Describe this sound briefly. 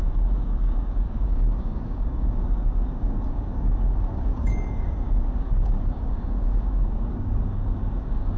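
Loud, steady low rumble of road traffic on a highway.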